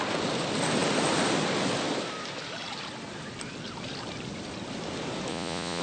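Ocean surf washing in, swelling about a second in and easing off after about two seconds.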